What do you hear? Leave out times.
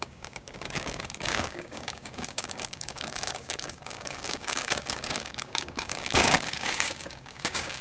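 Thin clear plastic bag crinkling and rustling in the hands as it is opened and a small plastic figure part is taken out.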